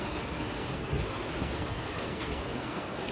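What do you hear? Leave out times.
Power loom weaving korai grass sleeping mats, running steadily with continuous mechanical noise from its moving parts.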